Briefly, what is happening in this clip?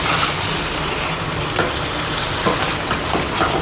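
Thick onion-tomato masala sizzling in oil in a kadai while it is stirred with a wooden spatula, with scattered scrapes and taps of the spatula against the pan. The masala is being sautéed until the oil separates at the sides.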